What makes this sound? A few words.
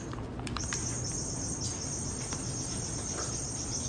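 paper bag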